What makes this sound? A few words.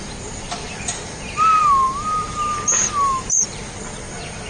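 bird chicks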